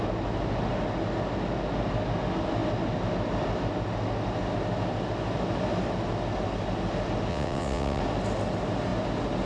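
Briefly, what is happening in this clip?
Colas Rail Freight Class 60 diesel locomotive working slowly into the station at the head of a loaded timber train, its eight-cylinder Mirrlees diesel engine a steady loud drone, with a few brief high squeals from the wheels.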